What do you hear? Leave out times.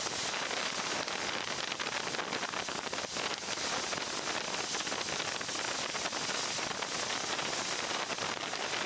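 Steady rush of breaking surf and whitewater close to the microphone, with wind noise on it.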